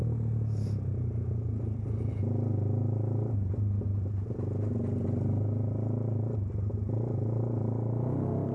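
Yamaha R15 V3's 155 cc single-cylinder engine running loud through an aftermarket SC Project exhaust at low riding speed. The throttle is rolled off and back on about three seconds in and again about six and a half seconds in.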